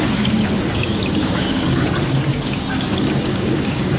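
Steady rain falling on water: a dense, even patter of drops.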